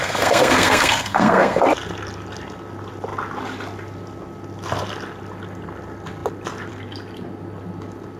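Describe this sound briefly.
Water poured from a bowl into a glass pickle jar packed with gherkins, filling it to the brim: scattered small splashes and knocks.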